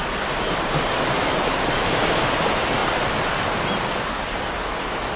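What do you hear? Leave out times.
Ocean surf washing onto a sandy beach: a steady rushing of waves with no distinct breaks.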